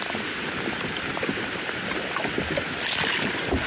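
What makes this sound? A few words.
boat paddle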